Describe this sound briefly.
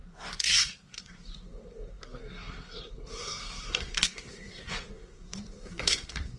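Steel hand tools clinking and rattling as a 5/16 Whitworth socket and extension are picked up and fitted onto a cylinder-head nut.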